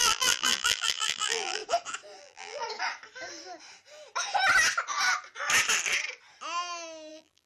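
Toddler laughing: a quick run of laughs in the first two seconds, then shorter bursts of laughter, and a drawn-out voice sound near the end.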